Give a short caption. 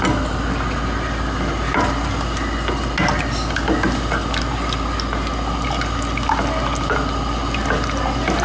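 A spoon stirring a thickening milk and cornflour mixture in a stainless steel saucepan.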